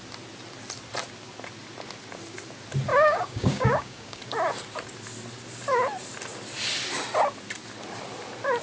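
Bull Pei puppies whimpering: about seven short, wavering squeaky cries, roughly a second apart, with a soft low bump near the middle.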